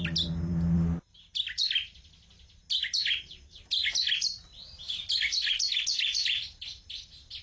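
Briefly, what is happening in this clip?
Bar-winged prinia (ciblek) singing.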